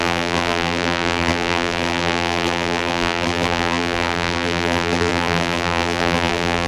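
Steady rush of ocean surf from a large breaking wave, fading out near the end.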